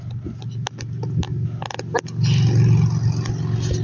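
An engine running steadily with a low hum that grows louder about two and a half seconds in, with a few sharp clicks in the middle.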